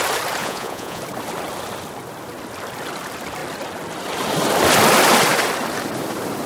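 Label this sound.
ocean waves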